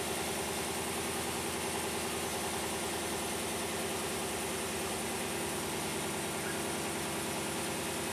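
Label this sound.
truck engine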